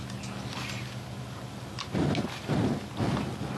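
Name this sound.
voice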